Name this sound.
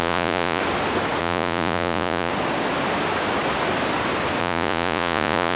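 noise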